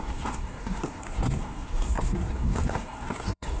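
Footsteps of hikers walking down a dry, rocky dirt trail: irregular crunches and scuffs of shoes on loose soil and stones, about one or two a second.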